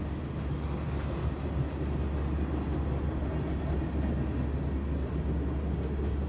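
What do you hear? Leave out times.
A freight train's cars rolling past at close range: a steady rumble of steel wheels on the rails.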